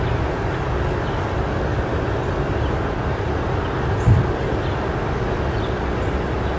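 Steady low outdoor background rumble, with one dull thump about four seconds in.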